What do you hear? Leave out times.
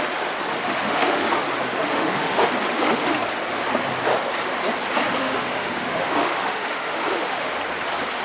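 Water rushing and churning along concrete coffee washing channels, stirred by workers' wooden paddles as wet parchment coffee is pushed through for final washing and grading, with small irregular splashes.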